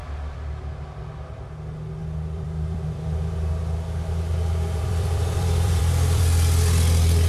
Baħar iċ-Ċagħaq, In-Naxxar, Malta - traffic in manhole
landfill site, traffic heard in a manhole. the air is full of bad smell. waiting for the bus to escape.
(SD702, DPA4060)